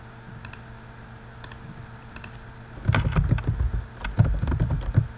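A few soft mouse clicks, then from about two and a half seconds in, rapid typing on a computer keyboard. The keystrokes come as quick irregular clicks with dull thumps.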